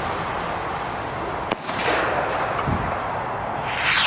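Pluto firework rockets: a single sharp bang a little under two seconds in as a rocket bursts. Near the end comes a loud, brief rushing whoosh of a rocket lifting off.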